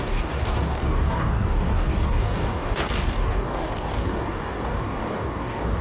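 Steady rush of flowing creek water, with a faint steady high insect drone above it and one short sharp sound about three seconds in.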